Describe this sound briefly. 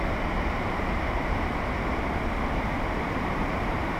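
Whitewater rapids and a small waterfall rushing over rock ledges: a steady, even rush of water.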